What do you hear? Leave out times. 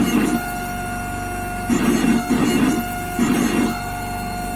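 Sirona MC XL dental milling unit milling a ceramic bar with two water-cooled burs.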